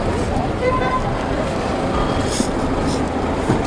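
Busy street-market ambience: a steady rumble of road traffic with faint, indistinct voices of people around.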